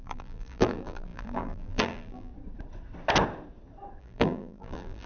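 Improvised swords whacking against box armor in a mock sword fight: four hard hits about a second apart, the loudest a double hit in the middle, with lighter knocks and scuffles between them.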